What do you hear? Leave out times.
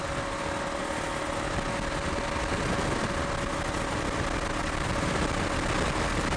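Motorcycle riding at a steady highway speed: heavy wind rush over the camera microphone, with a constant engine hum under it.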